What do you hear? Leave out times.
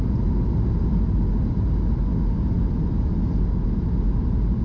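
Steady cabin rumble of a Boeing 737 MAX 8 airliner in flight, with engine and airflow noise heard at a window seat over the wing, flaps extended for the approach.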